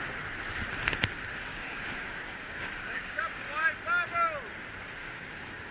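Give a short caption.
Whitewater rapid rushing steadily around an inflatable raft, heard as an even hiss of water.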